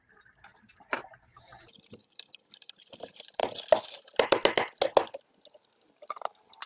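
Wet copper sulfate crystals and their liquid tipped out of a plastic bucket onto a cloth filter. A few faint drips and taps come first, then a burst of splashing and clattering in the middle, and a couple of knocks near the end.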